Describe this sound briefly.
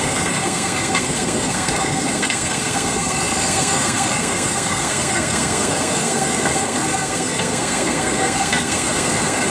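Motor draisine running along a narrow-gauge track: a steady engine drone with the wheels clattering over the rails.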